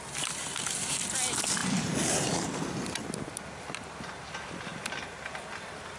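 Outdoor ski-slope ambience: scattered sharp clicks, a swell of rushing noise about two to three seconds in that then dies down, and faint distant voices.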